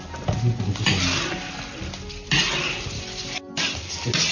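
Beaten egg sizzling in oil in a large black wok, with a spatula scraping and stirring against the wok. The sizzle flares up sharply about half a second in and again about two seconds in.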